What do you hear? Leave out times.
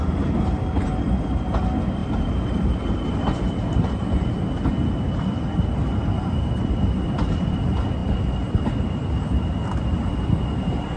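Class 40 diesel locomotive's 16-cylinder English Electric engine working hard ('thrash'), heard from a carriage behind it, with the rumble of the train on the rails. A steady high whistle.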